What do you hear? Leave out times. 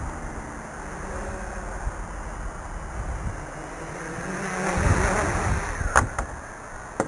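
Small RC quadcopter's electric motors and propellers buzzing as it flies overhead, growing louder as it comes close, with wind on the microphone.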